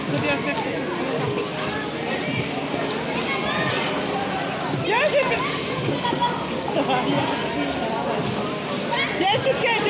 Charleroi, Belgique - Winter games
On a completely renewed square, there's a rink. Recording of the young people playing. After I made a walk into the shopping mall. Santa Claus is doing selfies with babies.
Charleroi, Belgium, 15 December